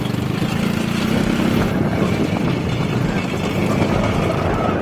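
A vehicle's engine running steadily while riding along a rough dirt track, with a continuous rumble of tyre and road noise.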